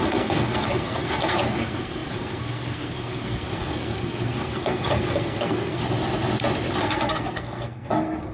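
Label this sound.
wind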